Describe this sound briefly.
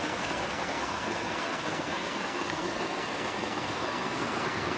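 Water gushing steadily from the discharge pipe of a newly drilled 200-metre borehole and splashing onto the ground.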